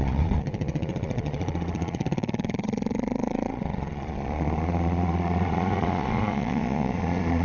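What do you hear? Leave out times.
Cruiser motorcycle engine pulling away and running at highway speed, with wind rush. Its pitch climbs as it accelerates and drops at each gear change.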